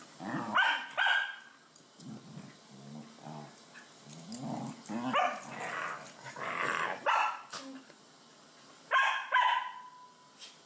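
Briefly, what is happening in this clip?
Dogs barking and growling in rough play: a string of short, sharp barks, with lower growling between them.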